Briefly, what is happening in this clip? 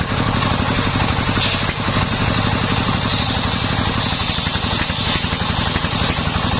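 Homemade bench circular saw ripping sengon timber: the large blade whines steadily as it cuts, over the even drone of the engine that drives it.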